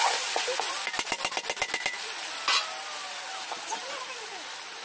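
Metal spatula clinking and scraping against an iron kadhai as frying masala is stirred: a quick run of about ten clicks in a second, then one louder knock.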